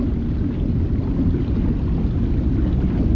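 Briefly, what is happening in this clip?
Low, steady underwater rumble with a faint watery gurgle, the ambient sound bed under reef footage.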